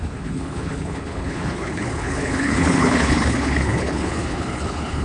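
Hybrid city bus pulling away from the stop, its engine noise swelling to a peak about two and a half seconds in, with a faint rising whine, then easing as it moves off.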